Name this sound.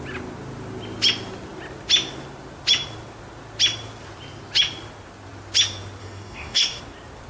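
robin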